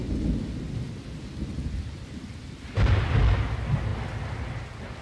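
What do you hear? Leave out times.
Thunderstorm sounds in a dark ambient track: a steady rain hiss.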